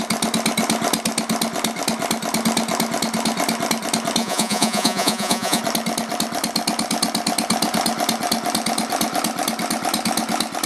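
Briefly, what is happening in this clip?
Centaur model single-cylinder horizontal engine running steadily, each firing stroke a sharp crack at a fast, even beat.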